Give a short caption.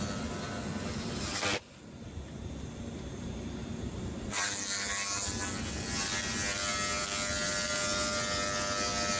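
Handheld laser rust-cleaning gun working over a rusted steel grate: a steady buzz with a hiss and crackle as the rust is burned off.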